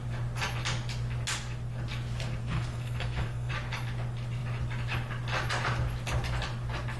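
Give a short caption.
Irregular short clicks and clinks of bolts and metal bed-frame parts being handled and fitted, over a steady low hum.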